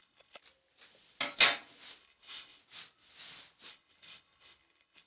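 Scissors set down with a sharp double clatter about a second in, the loudest sound, followed by a run of soft swishes of cotton fabric rubbing and rustling as it is lifted and shaken.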